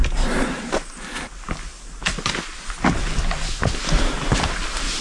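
Hikers' footsteps scuffing on a rocky, root-covered mountain trail, with irregular sharp taps.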